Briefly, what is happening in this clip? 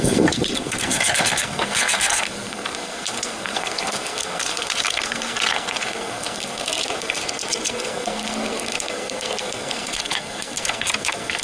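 Metal hand tools and loose bolts clinking and rattling while engine parts are fitted in a car's engine bay, many sharp irregular clicks and clinks.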